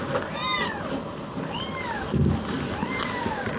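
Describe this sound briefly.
Very young kittens mewing.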